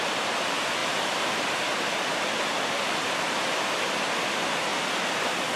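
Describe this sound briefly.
Steady rushing of a waterfall and the creek below it in a steep rock gorge, an even hiss with no change.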